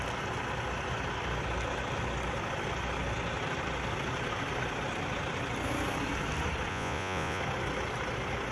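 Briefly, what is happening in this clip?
Semi truck's diesel engine running at a steady idle, unchanging throughout.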